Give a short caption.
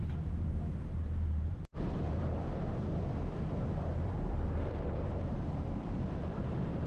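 Speedboat engine running steadily at speed, a deep even hum under the rush of wind on the microphone.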